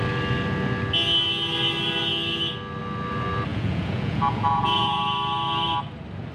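Vehicle horns honking in street traffic: long, steady blasts that overlap through the first half, then another about two-thirds of the way through. Underneath is a constant rumble of road and engine noise from riding on a motorcycle.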